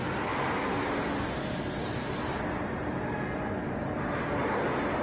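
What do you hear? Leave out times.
Automatic foundry sand-moulding line running.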